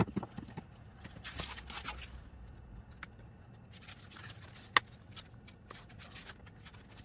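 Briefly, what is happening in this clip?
Hard plastic dashboard trim being handled: an air-vent assembly and a head-unit facia knock and click against each other, with some scraping. There are a few sharp clicks.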